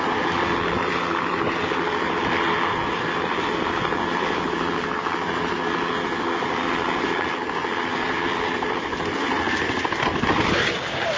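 Helicopter hovering low overhead: a loud, steady rotor and turbine sound with heavy rush from the downwash. Near the end it breaks up and drops sharply for a moment.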